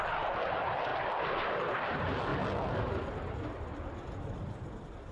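F-16 Fighting Falcon's single jet engine as the fighter flies past: a loud rush of jet noise that comes in suddenly, then gives way to a deeper rumble and fades after about three seconds.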